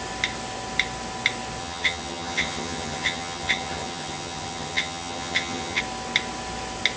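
iPhone on-screen keyboard key clicks as a password is typed: about thirteen short, crisp clicks at an uneven pace of roughly two a second, with a pause a little before halfway. A faint steady whine sits underneath.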